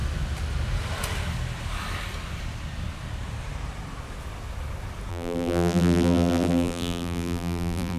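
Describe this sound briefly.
Road traffic: a steady rumble of passing vehicles.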